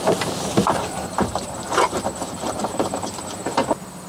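Irregular light clicks and taps of a nut driver turning a small bolt out of the plastic dash trim, about a dozen scattered ticks at uneven spacing.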